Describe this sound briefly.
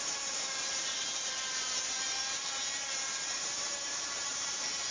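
Makita 40V XGT brushless rear-handle 7-1/4-inch circular saw ripping lengthwise down a long board in one continuous cut. The motor's steady whine runs under the blade's hiss through the wood and sinks a little in pitch as the saw slows slightly under the sustained load.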